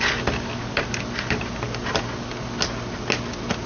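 Fingernails picking at the corner of an adhesive strip's backing on a manila folder flap to start peeling it off, giving a scattered series of small sharp clicks and a faint crinkle of paper.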